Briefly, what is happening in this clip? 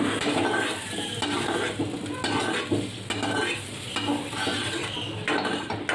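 Fried potato cubes sizzling in a metal kadai while a flat metal spatula scrapes and scoops them out into a steel bowl.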